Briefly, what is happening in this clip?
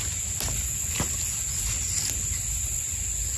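Soft handling sounds of small peppers being picked off the plant: a few light clicks and leaf rustles over a low steady rumble.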